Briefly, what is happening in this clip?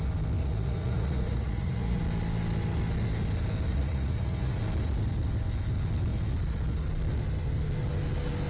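2017 Triumph Daytona 675R's inline three-cylinder engine heard onboard at speed over heavy wind rush.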